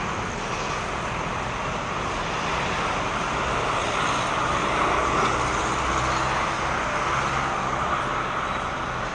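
Street traffic noise from passing vehicles, with an engine hum that builds to its loudest about halfway through and then eases off.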